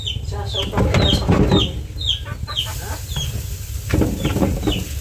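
Chickens clucking and peeping, a short high falling call about twice a second, with a louder rough noise about one and a half seconds in and again about four seconds in.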